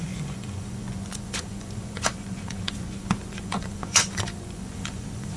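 Hard plastic parts of a large Transformers planet-mode toy clicking as they are handled and moved, a few light clicks with one sharper snap about four seconds in.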